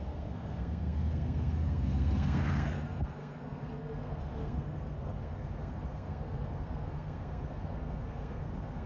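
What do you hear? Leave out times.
Street traffic.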